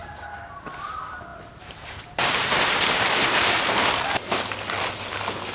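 Newspaper being crumpled and stuffed by hand, a sudden loud crackling rustle that starts about two and a half seconds in and goes on to the end. Before it come only small scattered ticks and handling sounds.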